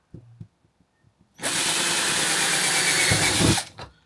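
Power drill running for about two seconds, starting about one and a half seconds in, as it drills a hole through the bottom of a small pot. A few light handling clicks come before and after it.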